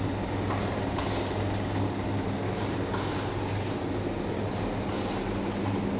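Automatic pouch-packing machine running: a steady low hum with short bursts of higher mechanical noise repeating roughly once a second as it turns out a strip of filled sachets.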